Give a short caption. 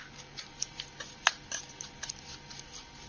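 Raw chicken pieces being mixed with dry spice masala by hand in a steel bowl: a quick, irregular run of short wet clicks and squelches over a faint steady hum.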